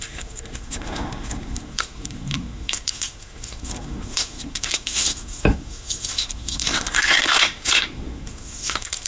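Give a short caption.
Paper and cardboard packaging of an iPad mini box being opened and handled.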